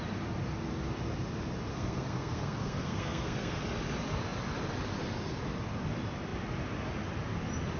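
Steady outdoor background rumble and hiss with no distinct events.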